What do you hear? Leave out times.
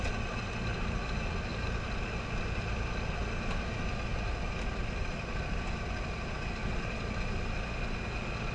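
Open dune buggy's engine running while it drives along a bumpy dirt road, with a heavy low rumble on the microphone.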